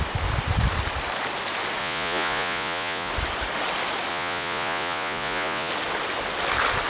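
Gentle water washing along an icy shoreline, heard as a steady soft hiss, with low wind buffets on the microphone in the first second and again near the end.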